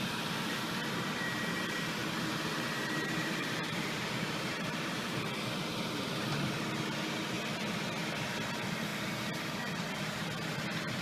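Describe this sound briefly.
Diesel engine of a tracked excavator running steadily as it moves and works over dirt.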